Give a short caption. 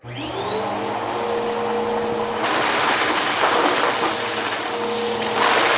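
Bissell Helix upright vacuum cleaner switched on.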